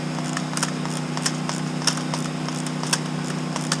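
Steady low hum of the field's generators running, with scattered faint clicks and rustles.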